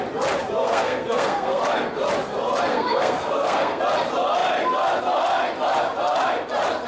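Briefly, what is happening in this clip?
A crowd of men chanting a Muharram lament together, with a steady beat of hand slaps from matam, ritual chest-beating, running through the chant.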